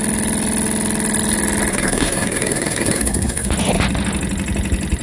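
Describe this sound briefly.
Small Jensen toy steam engine running steadily at speed, a fast even mechanical rhythm.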